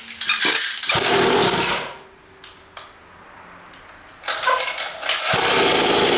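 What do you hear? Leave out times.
A new 50 cc two-stroke mini dirt bike engine being pull-started for the first time. Several quick pulls on the recoil starter come first.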